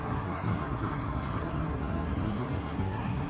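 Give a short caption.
Road traffic running past.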